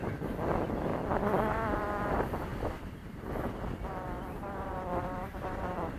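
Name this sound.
RC airplane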